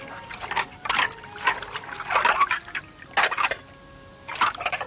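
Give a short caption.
Plates being washed by hand in a wooden tub of water.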